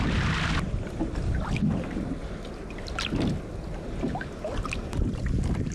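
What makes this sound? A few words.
kayak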